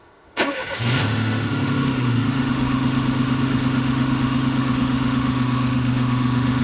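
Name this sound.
car engine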